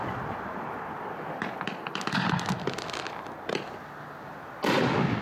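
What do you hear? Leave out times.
Consumer firework cakes firing together.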